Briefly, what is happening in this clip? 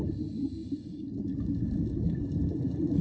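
Underwater sound of scuba breathing through a regulator.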